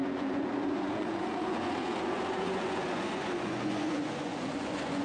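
Engines of a pack of dirt-track racing pickup trucks running together under power: a loud, steady drone whose pitch wavers slightly.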